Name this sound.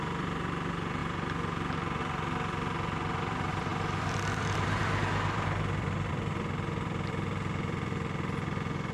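vehicle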